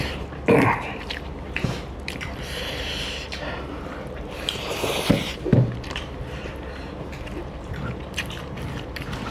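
Close-up eating sounds: chewing and lip smacks, with fingers squishing and scooping curry-soaked rice, in scattered short clicks and wet smacks.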